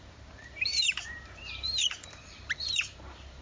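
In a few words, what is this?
macaque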